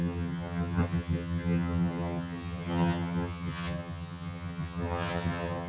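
Lionesses growling in low, repeated rumbles as they hold down and feed on a buffalo cow they have pulled to the ground, with a louder growl about two and a half seconds in.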